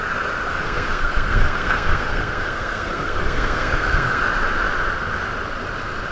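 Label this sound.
river rapids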